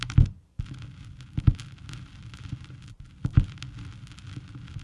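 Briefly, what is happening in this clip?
Irregular crackling.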